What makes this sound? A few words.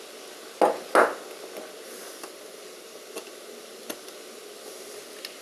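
camera lens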